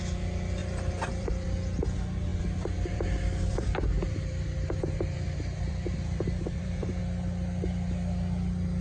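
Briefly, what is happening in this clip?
New Holland 555E backhoe loader's diesel engine idling steadily with a low, even hum. Sharp clicks and knocks come and go over it.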